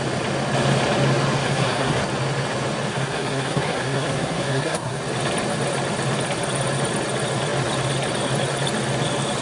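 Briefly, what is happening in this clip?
Milling machine running as an end mill cuts a keyway in a metal mounting foot.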